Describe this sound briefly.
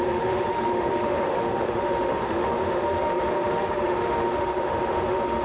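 Yamaha YZR-M1 MotoGP bike's inline-four engine running steadily.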